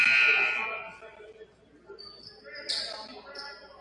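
Gymnasium scoreboard horn sounding loudly, cut off about a second in and echoing briefly in the hall. A thin, high steady tone comes in about two seconds later.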